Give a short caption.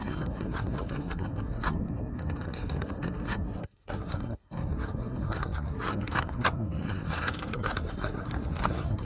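Aluminium foil being crumpled and crinkled in the hands.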